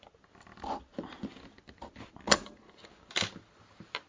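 A few separate sharp clicks and clacks of small plastic and metal bicycle dynamo parts being handled and pulled apart, the loudest about two and a half seconds in.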